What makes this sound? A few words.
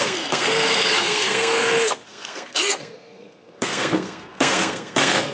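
drill and hammer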